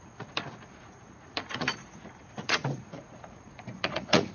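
Wooden ramp planks and their metal hinge knocking and clinking as the hinged ramp section is pivoted by hand: a string of separate knocks, the loudest about four seconds in.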